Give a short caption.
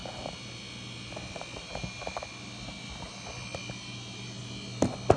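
A phone being handled and repositioned.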